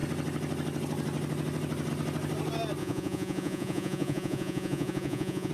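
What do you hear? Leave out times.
Fishing boat's engine running steadily at a constant speed, an even unbroken hum.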